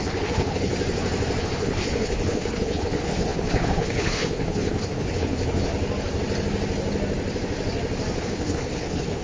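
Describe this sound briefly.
A small engine runs steadily at a constant pitch.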